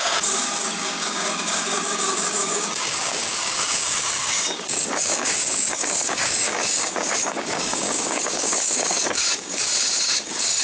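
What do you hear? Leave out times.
Turning gouge cutting into a large blank spinning on a big wood lathe: a continuous rasping hiss of shavings peeling off the wood, broken by frequent brief gaps as the tool's bite changes, over the lathe's running motor.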